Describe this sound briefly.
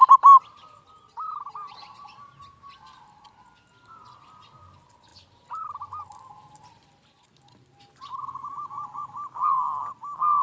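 A local zebra dove (perkutut) cooing with a big voice.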